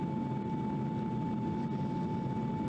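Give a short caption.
Steady roar of a jet airliner in flight, heard from inside the cabin: engine and airflow noise, with a steady single-pitch whine over it.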